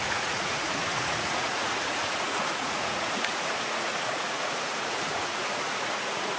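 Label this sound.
stream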